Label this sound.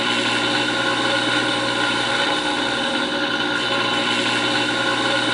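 bench grinder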